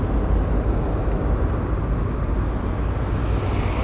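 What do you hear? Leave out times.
Steady wind rumble on the microphone with tyre and road noise as an electric bicycle rolls along a street, slowing down.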